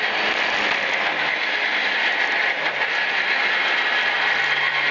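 Millington-engined Ford Escort Mk2 rally car heard from inside the cabin, its engine running hard under steady load beneath loud road and cabin noise.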